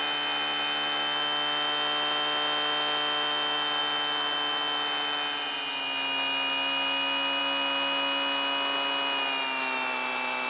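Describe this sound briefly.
Engine of the Raptorviews LoRyder aircraft running steadily in flight.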